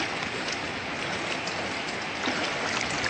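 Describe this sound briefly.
A swollen, fast-flowing river rushing steadily, with small splashes and sloshing as a man wades out into the current.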